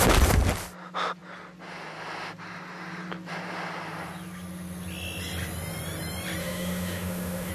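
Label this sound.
film soundtrack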